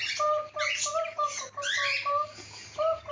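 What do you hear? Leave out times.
Pet cockatiels chattering in a rapid series of short chirps and squawks, several rising in pitch, one after another.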